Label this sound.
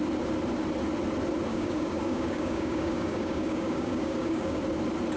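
electric locomotive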